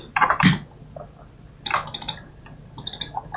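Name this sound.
computer mouse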